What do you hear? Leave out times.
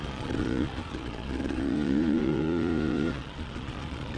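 2021 Husqvarna TX300i fuel-injected two-stroke single-cylinder engine running under way on a dirt trail, revving up hard in several bursts as the throttle is opened.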